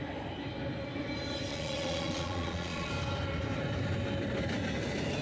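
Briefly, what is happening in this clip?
Double-stack intermodal well cars rolling past close by: a steady, loud rumble of steel wheels on rail.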